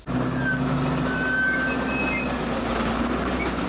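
Wheel loader's diesel engine running steadily under load as it works its bucket, with a few brief high squeaks over the engine.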